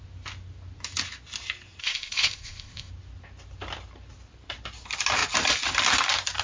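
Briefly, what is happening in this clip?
Brown kraft paper crinkling and rustling as hands unwrap a small paper-wrapped package. A few light handling taps come first.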